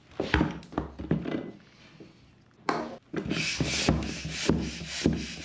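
Floor pump worked by hand to inflate a tubeless road bike tire and seat its bead. A few knocks come first. From about two and a half seconds in there is a hiss of air with a knock on each stroke, about two strokes a second.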